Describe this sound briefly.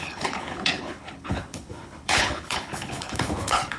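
Old English Sheepdog puppy playing rough with a ball on a wooden floor, really noisy: irregular clusters of scrabbling paws, knocks and thuds, mixed with the puppy's own breathing and vocal noises.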